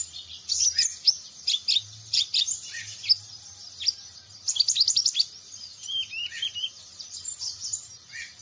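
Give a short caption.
Caged male Van Hasselt's sunbird (kolibri ninja) singing vigorously: rapid, high twittering chirps and trills in repeated loud bursts, with short lower notes in between.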